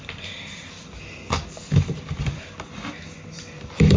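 Towel wiping over a plastic hamster cage base to dry it, with a few light knocks of the plastic being handled and a louder knock near the end.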